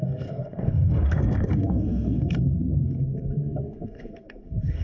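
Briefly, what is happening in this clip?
A scuba diver's breathing heard through an underwater camera: a continuous low bubbling rumble from the regulator and exhaled bubbles, with scattered faint clicks.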